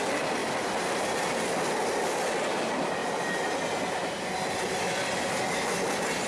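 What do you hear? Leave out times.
Freight train cars (boxcars, covered hoppers and a tank car) rolling steadily past close by, their steel wheels clattering on the rails, with a faint high squeal from the wheels at times.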